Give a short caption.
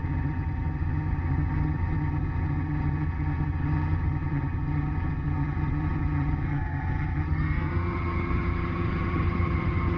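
RC model airplane's motor and propeller running in flight, heard from the onboard camera.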